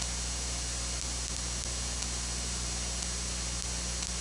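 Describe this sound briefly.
No game sound: a steady low hum and high hiss of an otherwise empty audio track.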